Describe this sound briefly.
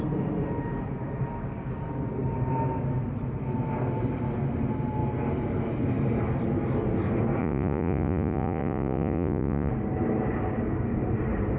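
Freight train rolling by on a far track.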